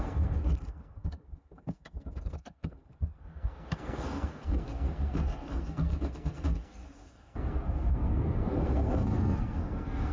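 Metal blade scraper scraping dried paint off the painted inner body panel of a Subaru Sambar van in short, uneven strokes. About three-quarters of the way through, a louder stretch of cloth rubbing over the panel follows.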